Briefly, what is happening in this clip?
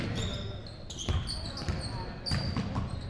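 Basketball game sounds in a gym: a ball bouncing on the hardwood floor, sneakers squeaking, and players and coaches calling out, all with the echo of a large hall.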